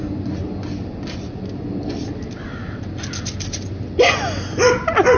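Scattered soft clicks, then from about four seconds in a bird gives several loud, harsh calls in quick succession.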